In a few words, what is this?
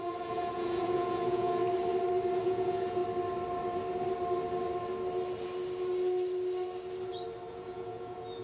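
passenger train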